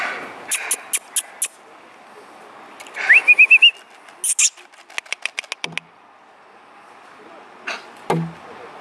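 A person calling a puppy with runs of quick, sharp mouth clicks and, about three seconds in, a short rising whistle that breaks into a warble.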